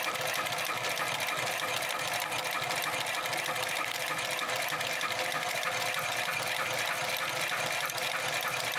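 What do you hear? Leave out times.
Cowboy 71008R automatic heavy-duty sewing machine stitching through thick twisted rope, running steadily with a fast, even stitch rhythm.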